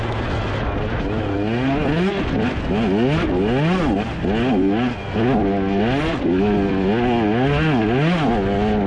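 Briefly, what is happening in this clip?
Enduro dirt bike engine revving up and easing off again and again as the throttle is worked through the gears.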